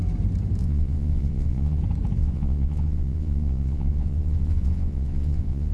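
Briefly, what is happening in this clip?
Steady low rumble inside an airliner cabin as the plane rolls along the ground after landing, jet engine drone mixed with ground rumble.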